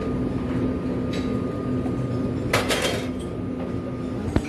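Metal and glass clinks from stainless-steel buffet chafing dishes as their lids and serving tongs are handled, with a sharp clatter of several quick knocks about three seconds in and a single click near the end, over a steady room hum.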